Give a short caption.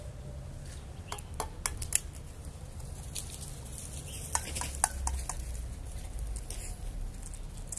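Occasional light clinks and taps of metal camp cups and utensils, a few of them with a brief metallic ring, over a low steady background rumble.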